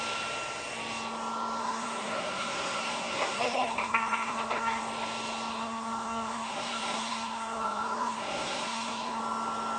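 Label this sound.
electric motor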